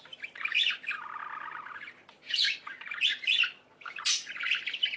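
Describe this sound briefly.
Budgerigar chirping and chattering: a long run of short, high chirps and squawks with brief pauses.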